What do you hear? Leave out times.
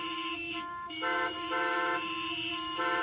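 Many car horns honking at once in a traffic jam. Mostly long held blasts with brief breaks, and bursts of quick toots in between, over a faint low rumble of traffic.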